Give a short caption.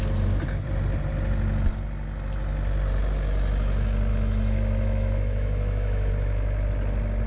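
Caterpillar tracked excavator's diesel engine running steadily under load as the boom pushes into a bamboo clump, with bamboo stalks cracking and splintering several times.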